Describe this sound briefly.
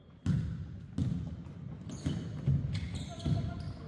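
Basketball game on a hardwood gym court: a ball bouncing on the floor in repeated dribbles, sneakers squeaking in short high chirps, and voices calling out, all ringing in the hall.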